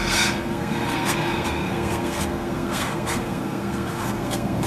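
Blue felt-tip marker writing numbers on a paper worksheet: a series of short, faint strokes.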